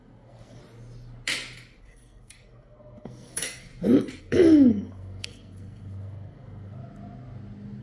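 Metal podiatry instruments clinking sharply about three times. In the middle come two short voiced sounds from a person, each falling in pitch, which are the loudest thing in the clip.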